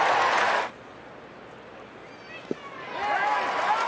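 Ballpark crowd cheering a strikeout, cut off sharply about a second in. Near the end, a single sharp pop of a pitch smacking into the catcher's mitt is followed by the crowd's cheer building again.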